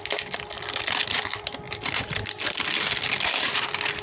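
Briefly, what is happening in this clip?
Clear plastic shrink wrap crinkling and crackling as it is peeled and pulled off a Poopsie Slime Surprise tub.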